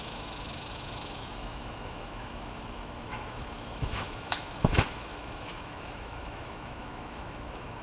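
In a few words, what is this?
insects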